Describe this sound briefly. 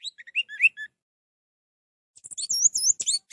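Orange-headed thrush singing: three short phrases of quick, varied whistled notes with pauses between them, the last one higher and faster with repeated sliding notes.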